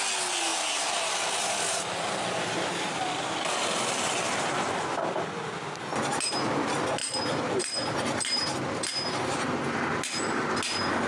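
A machete's handle end knocked down onto a metal block to seat the handle on the tang: about seven sharp knocks with a short metallic ring, one every two-thirds of a second or so, starting about halfway through. Before that there is only a steady noisy hiss.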